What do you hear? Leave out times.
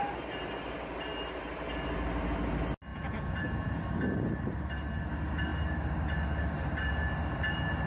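Freight train diesel locomotives, led by a BNSF GE ET44C4, rolling slowly past with a low engine rumble that grows louder as the units come alongside. A bell rings in steady repeated strokes over the rumble.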